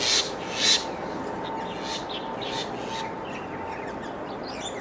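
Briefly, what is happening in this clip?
Small birds chirping repeatedly in short calls.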